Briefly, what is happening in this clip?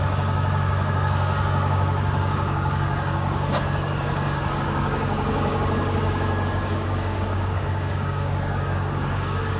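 Kubota DC-70 combine harvester's diesel engine running steadily.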